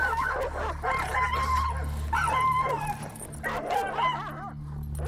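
Dog barking and yelping in a string of short pitched calls, over a low steady hum.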